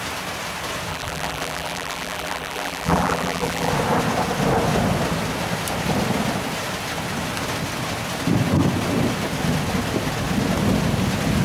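Thunderstorm: steady rain throughout, with a sudden thunderclap about three seconds in that rolls on as a rumble, then swells into a second rumble about eight seconds in.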